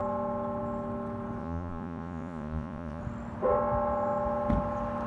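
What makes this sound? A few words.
church bell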